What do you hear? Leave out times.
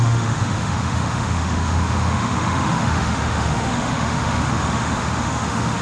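Steady road traffic noise under a low, even hum.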